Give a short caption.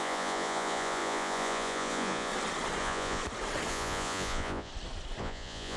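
Shallow river water rushing and splashing close by as people wade through it, with a low rumble underneath.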